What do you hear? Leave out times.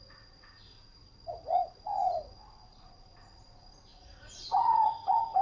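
Zebra dove of the Bangkok perkutut strain singing.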